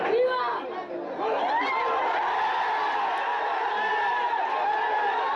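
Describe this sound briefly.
Football stadium crowd.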